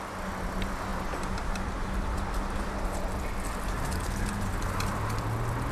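Road traffic running steadily alongside, mixed with the rolling noise of a bicycle on a concrete sidewalk, with a few light clicks. A low engine-like hum drops in pitch about four seconds in.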